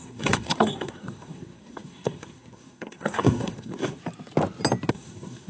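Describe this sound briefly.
Padlock and chain on a wooden barn door rattling and clicking in irregular bursts as the lock is handled by a gloved hand.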